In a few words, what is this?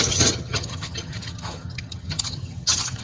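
leaves rustling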